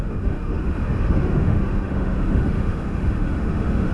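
Motorcycle cruising at a steady speed of about 55–60 km/h: a steady engine hum under a continuous rush of road and wind noise.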